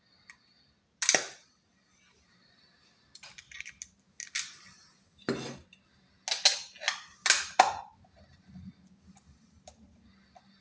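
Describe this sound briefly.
Zorki-4 rangefinder camera's cloth focal-plane shutter being wound and released over and over.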